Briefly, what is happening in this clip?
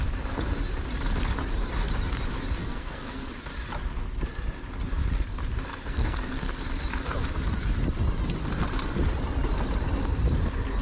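Wind rushing over the microphone of a downhill mountain bike on a dirt trail, a steady low rumble with scattered knocks and rattles from the bike over bumps.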